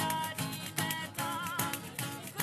Boulevard Jules Michelet, Toulouse, France - Antoinette Cremona play live Bella Ciao
Bella Ciao
Antoinette Cremona live at ST Aubin Market
France métropolitaine, France, 24 April